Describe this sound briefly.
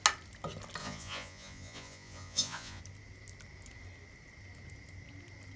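A spoon stirring thick chicken curry in a metal pot.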